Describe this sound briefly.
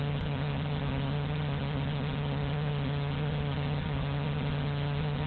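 Steady electrical mains hum with a layer of hiss, unchanging throughout.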